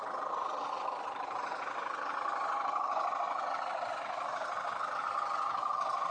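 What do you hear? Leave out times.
A Class 20 diesel locomotive's engine sound, played through the small speaker of an ESU LokSound hifi sound decoder in a moving Bachmann model locomotive.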